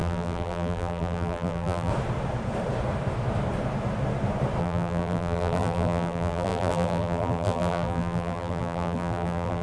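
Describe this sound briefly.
MBTA Red Line subway train running through a tunnel, heard from inside the car: a steady low rumble and hum.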